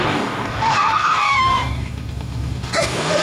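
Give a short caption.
Car engine running with a steady low hum.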